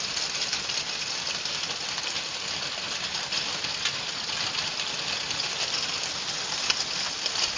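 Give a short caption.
Heavy rain mixed with hail pelting pavement and ground.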